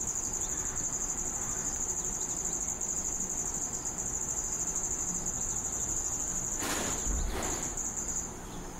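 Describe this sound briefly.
Insects trilling steadily in the background.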